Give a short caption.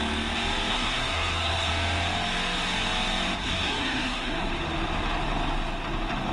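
Hobby stock race car's engine heard from inside the cabin, running hard at racing speed with wind and road noise.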